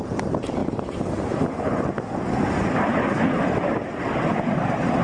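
Northrop B-2 Spirit bomber flying past, its four turbofan jet engines giving a steady jet rumble that grows louder about halfway through, heavily mixed with wind buffeting on the microphone.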